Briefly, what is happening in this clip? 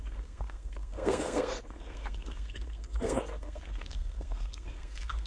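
Close-miked eating of braised pork: wet chewing, lip smacks and mouth clicks, with several louder slurping or sucking sounds spread through. A steady low hum runs underneath.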